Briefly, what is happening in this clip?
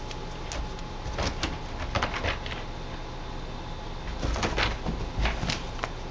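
Scattered short rustles, scrapes and soft knocks as a cat paws and swats at a furry toy mouse dangled by hand, over a low steady rumble.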